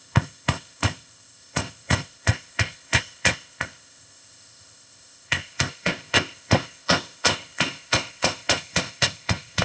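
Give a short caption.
A few light knocks.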